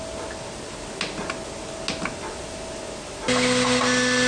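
A few soft clicks of the Bambu Lab P1P 3D printer's control-pad buttons. About three and a half seconds in, the printer starts running with a steady hum holding several steady tones, as it begins its pre-print preparation.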